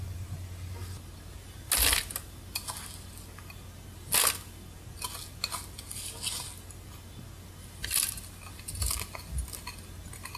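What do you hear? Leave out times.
Small wooden spoon working buttered biscuit crumbs.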